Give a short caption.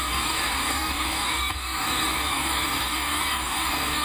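A BAC Strikemaster's Rolls-Royce Viper turbojet running steadily in flight, heard inside the cockpit: a dense rumble under a high whine. The whine and a low hum shift slightly in pitch a few times.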